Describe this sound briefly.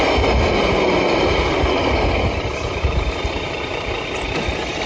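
Traxxas TRX6 six-wheel RC crawler's electric motor and geared drivetrain whining as it climbs a dirt bank on paddle tires.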